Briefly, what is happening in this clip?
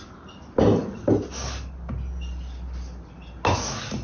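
Enamel bowls and pots knocking and tapping against each other while ingredients go into a basin of flour. There are about six sharp knocks.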